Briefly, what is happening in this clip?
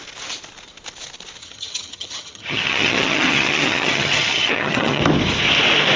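A large siding panel sliding across a cargo trailer's floor and ramp.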